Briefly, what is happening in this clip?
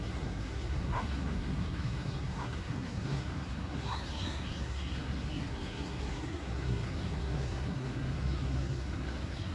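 A flock of flamingos calling with short, low honks over a steady low hum, with scattered high chirps and a couple of brief ticks.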